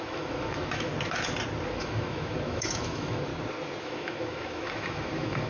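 Light plastic clicks and taps as a GHD hair dryer's plastic housing is handled and worked on with a small screwdriver, loudest a sharp double click about two and a half seconds in.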